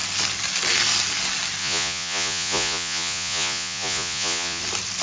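Garlic fried rice sizzling in an oiled nonstick frying pan while it is stirred and tossed with a spatula: a steady sizzle with frequent short scrapes and taps of the spatula against the pan.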